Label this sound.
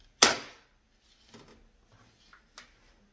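comb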